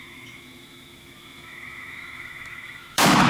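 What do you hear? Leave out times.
Shotguns fired at two jake turkeys.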